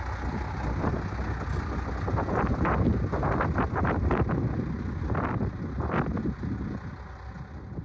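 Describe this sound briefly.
International 4900 truck's diesel engine idling steadily, with scattered knocks and rustles over it.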